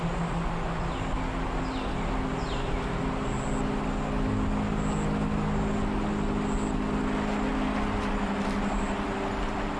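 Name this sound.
music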